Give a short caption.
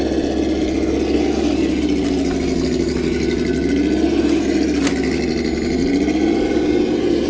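Electric motor and gears of a Traxxas TRX-4 Land Rover Defender radio-controlled crawler whining steadily as it climbs over rocks.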